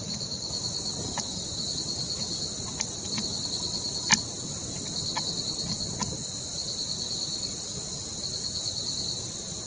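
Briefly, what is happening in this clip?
Chorus of insects: a steady high-pitched drone.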